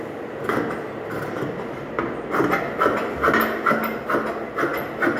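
Large tailor's scissors cutting through pant fabric laid on a wooden table: a run of irregular snips that come closer together and louder about halfway through.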